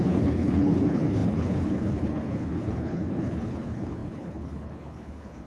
Saint-Gilles, Belgique - Station Parvis de Saint-Gilles
Tram 51 (old model), 3 & 4 (new models) at the station, voice announcements.
Tech Note : Olympus LS5 internal microphones.
Saint-Gilles, Belgium, 23 May 2022